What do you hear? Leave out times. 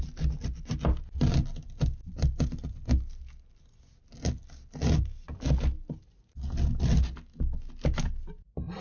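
Chef's knife cutting kernels off an ear of super sweet corn: the blade scrapes down the cob and knocks on the cutting board in a rapid run of short cuts, with a few brief pauses.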